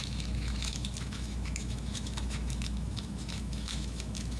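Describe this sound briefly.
Crepe paper crinkling and rustling faintly under the fingers as rolled stamen strips are wrapped around a wire pistil, with many small scattered clicks over a low steady hum.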